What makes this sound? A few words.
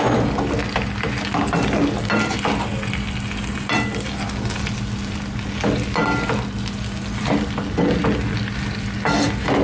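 frying food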